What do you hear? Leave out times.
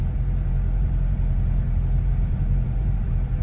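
Steady low hum and rumble of a double-decker bus's engine and running gear, heard from inside on the upper deck.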